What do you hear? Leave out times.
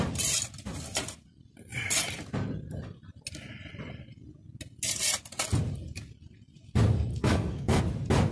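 Wood ash being scraped and scooped into a coconut-shell half: a series of short, irregular gritty scrapes and knocks.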